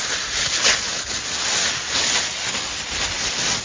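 Mylar space blanket crinkling and rustling as it is crumpled and pushed between poncho poles, with a steady crackle that keeps on throughout.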